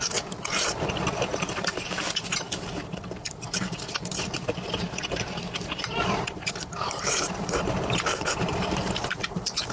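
Close-miked eating sounds: a metal spoon scraping and clinking against a plate, with chewing and many small wet mouth clicks, over a steady low rumble.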